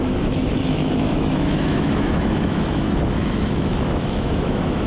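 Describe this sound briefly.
Vehicle engine running under steady wind noise on the microphone while driving along a road.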